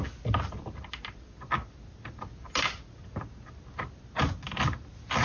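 Irregular small clicks and taps of a new chainsaw carburetor being handled and fitted onto the saw's carburetor mount, plastic and metal parts knocking together, with the loudest click near the end.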